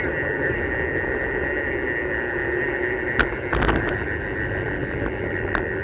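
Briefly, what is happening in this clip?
Wind and tyre noise from a road bicycle rolling on tarmac, picked up by a camera mounted on the bike. A freewheel hub buzzes in long stretches while the rider coasts, and scattered sharp clicks and knocks come through.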